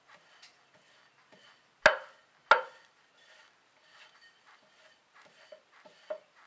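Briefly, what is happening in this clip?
Steel rolling pin rolling filled dough on a floured wooden board: faint, repeated rubbing and light tapping.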